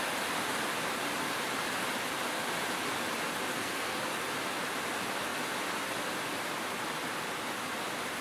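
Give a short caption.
Rain falling on a car's windshield, heard from inside the car as a low, uneven rush.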